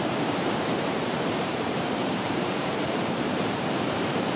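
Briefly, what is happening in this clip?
Flooded river in spate: a steady, loud roar of whitewater rapids churning over rocks.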